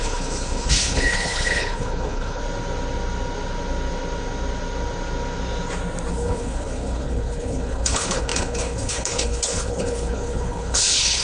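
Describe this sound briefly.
Long Island Rail Road M7 electric railcar running, heard from inside its small restroom: a steady low rumble under a constant hum.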